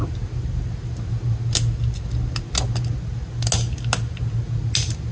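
Scattered small sharp metal clicks and ticks, about half a dozen at irregular gaps, from a small screwdriver tip and the parts of a Sig P365 trigger housing as the trigger bar spring is worked into its hole; the sharpest click comes near the end. A low steady hum runs underneath.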